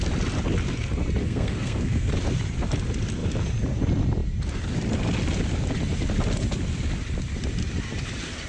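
Wind rushing over a GoPro's microphone and knobby tyres rumbling and clattering over a dirt singletrack as a mountain bike descends at speed, with a brief lull a little before halfway.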